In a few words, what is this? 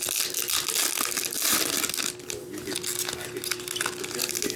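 foil wrapper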